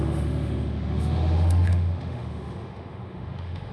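An engine running close by with a low, steady hum. It swells to its loudest just under two seconds in, then drops away.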